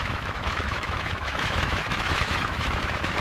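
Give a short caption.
Steady rushing wind and road noise from a motorcycle at highway speed, heard on a camera mounted on the bike, with the engine and tyres rumbling low underneath.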